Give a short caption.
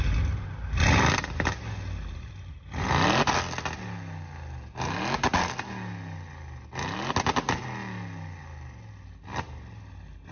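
Audi RS6 Performance's V8 revved hard while parked through its loud exhaust.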